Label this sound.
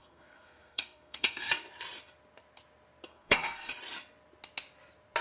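potato ricer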